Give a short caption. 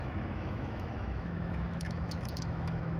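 A steady low mechanical hum.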